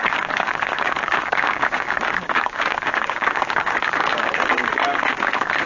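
A small group of people applauding, many hand claps in a dense, steady patter.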